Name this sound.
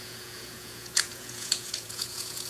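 candy wrapper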